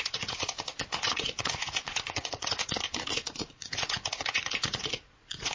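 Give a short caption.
Fast, continuous typing on a Happy Hacking Keyboard (HHKB).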